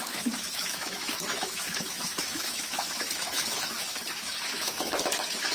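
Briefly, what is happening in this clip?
Water from a hose splashing into a tyre trough while a crowd of pigs slurp and chew the wet feed in it, with many small wet clicks and splashes.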